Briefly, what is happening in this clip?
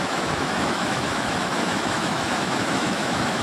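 A flooded, muddy river rushing past: a steady, unbroken noise of fast-flowing floodwater.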